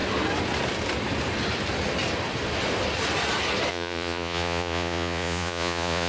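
Freight train tank cars rolling past close by: a steady rumble of steel wheels on the rails, with repeated clicks as the wheels cross rail joints.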